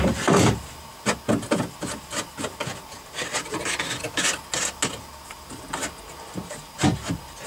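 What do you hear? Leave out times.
Wood being handled on a wooden workbench: scattered light knocks and rubbing.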